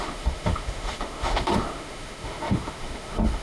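About five light knocks and taps at uneven intervals; the first is the loudest.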